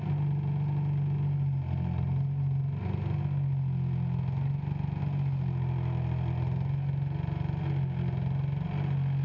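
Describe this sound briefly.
Desert Aircraft DA-100 twin-cylinder two-stroke gasoline engine of a large RC float plane, heard close up beside its spinning propeller, running continuously. Its note shifts a few times as the throttle changes.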